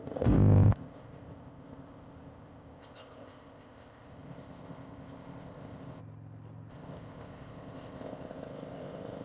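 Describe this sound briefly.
2020 Indian Chieftain Dark Horse's Thunder Stroke 116 V-twin running under way, its pitch climbing steadily as the bike accelerates.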